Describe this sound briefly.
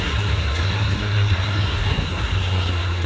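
A train passing close by: a rumble that swells and holds.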